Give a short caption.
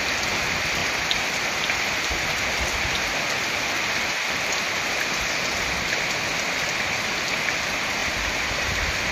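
Steady rain falling: an even hiss, with a few faint drop ticks now and then.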